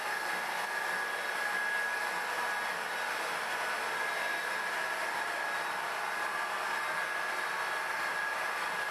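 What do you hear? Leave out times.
Starter motor spinning up the compressor and turbine rotors of a J34 turbojet cutaway model, with no fuel or combustion.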